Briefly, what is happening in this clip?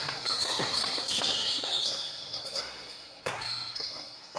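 Basketball game play in a large gym.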